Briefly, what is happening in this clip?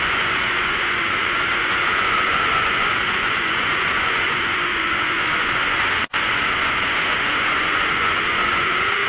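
Onboard sound of a 600 cc racing motorcycle at speed: a loud, steady rush of wind over the camera microphone with the engine's note underneath, its pitch rising and falling with the throttle.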